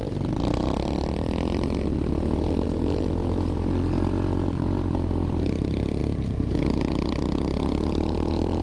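SSR 125 pit bike's 125cc single-cylinder four-stroke engine running under way on a dirt trail, its pitch climbing and dropping as the throttle is worked through the gears.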